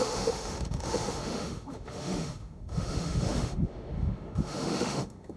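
A line on a sailboat hauled by hand in five long pulls, about one a second, the rope rasping through its block with each pull.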